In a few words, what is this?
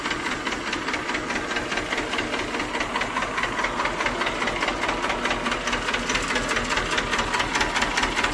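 tractor engine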